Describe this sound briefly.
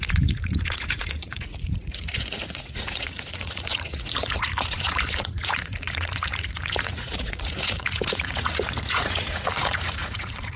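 Call ducks dabbling in a shallow tub of water and biting at cabbage leaves: small splashes and sloshing water with many irregular bill clicks.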